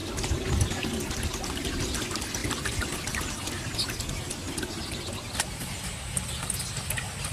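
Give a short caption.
Rain falling on a pond's surface, many small drop ticks in a steady wash, with wind rumbling on the microphone.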